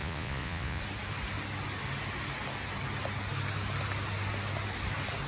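Steady rushing of water from an artificial waterfall pouring over a rock wall into a pool, with a low, even rumble underneath.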